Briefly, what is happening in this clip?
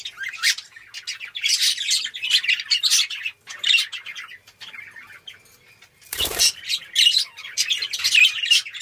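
Budgerigars chattering, a dense, rapid run of high chirps and warbles that goes on with only brief gaps.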